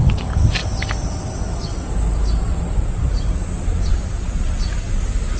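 Steady high-pitched insect drone, with a low rumble underneath and scattered light clicks.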